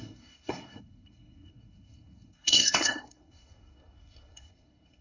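Two short knocks near the start, then a louder ringing clink of glassware about three seconds in.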